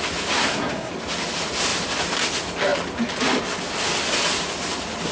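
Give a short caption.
Plastic packaging rustling and crinkling in irregular bursts as a plastic mailer bag is pulled open by hand and a clear plastic-wrapped item is drawn out.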